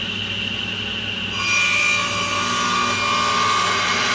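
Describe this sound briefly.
Table saw running with a steady motor hum.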